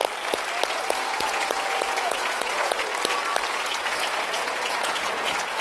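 Church congregation applauding. A sharp, steady clap beat of about three to four claps a second runs through the applause and stops about three seconds in, leaving looser, scattered applause.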